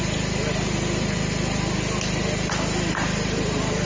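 Volleyball-court ambience: a steady low hum under a crowd murmur, with three sharp knocks about half a second apart around the middle.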